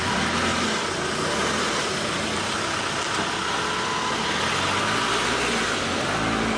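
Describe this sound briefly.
A car pulls away along a street amid traffic noise.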